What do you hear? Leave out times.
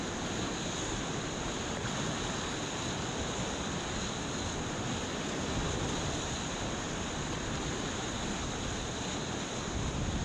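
Whitewater rapids rushing around a kayak, heard up close from the boat with splashing and low buffeting on the microphone. The roar is steady.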